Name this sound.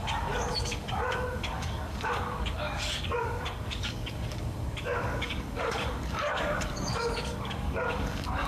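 dog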